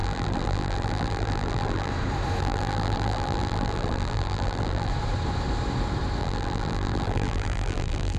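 Small four-stroke engine of a motorized fat-tire beach cruiser running steadily while riding, with heavy wind rumble on the microphone. The engine is new and being broken in.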